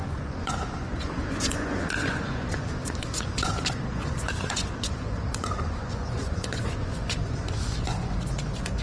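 Pickleball rally: about nine sharp pops of paddles hitting the plastic ball, roughly one a second, over a steady low hum.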